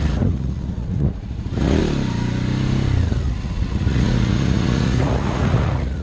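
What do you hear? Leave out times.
Motorcycle engine running under way, its pitch climbing and dropping back several times as it accelerates and changes gear, over a steady rush of wind.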